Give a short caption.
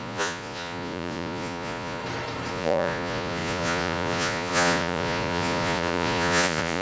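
Sharp, isolated clicks of keys and relays on a No. 1 Crossbar telephone switch's marker as digits are keyed in on its test frame, over a steady electrical hum from the equipment.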